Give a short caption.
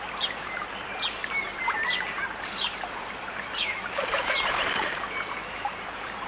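Shallow stream running steadily under many short songbird chirps and calls. There are a few brief louder noises.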